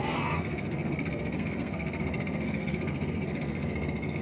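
Boat engine droning steadily at a constant speed: a low hum with a thin, unchanging whine above it. A short rising chirp sounds right at the start.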